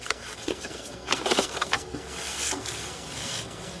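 Crackling, rustling handling of the new oil filter's cardboard box as it is opened and the filter taken out: scattered sharp crackles, with a longer rustle about two seconds in.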